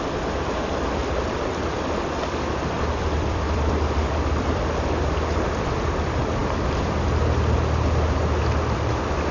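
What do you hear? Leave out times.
Steady rushing of a river's current.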